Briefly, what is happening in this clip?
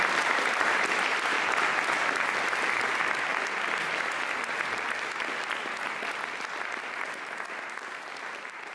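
Audience applauding.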